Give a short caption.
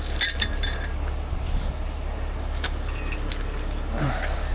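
Grade 10 recovery chain and an Omega link clinking as they are handled, a few sharp metallic chinks with a high ring, over a steady low rumble.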